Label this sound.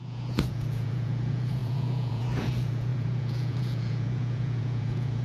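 hum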